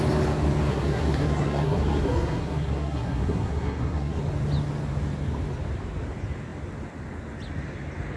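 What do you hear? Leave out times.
An engine passing.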